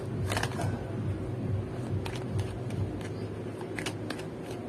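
Oracle card deck shuffled by hand: the cards rustle and slap together in scattered short strokes.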